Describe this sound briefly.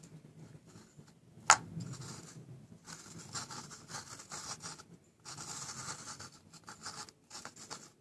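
3D-printed plastic BB-8 head being turned and shifted on its dome-shaped body: irregular scraping and rubbing of printed plastic on plastic in short spells.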